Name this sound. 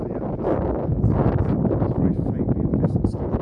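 wind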